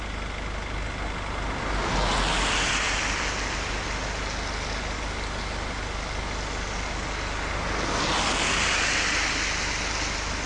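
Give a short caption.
Steady rain with vehicles passing on a wet road.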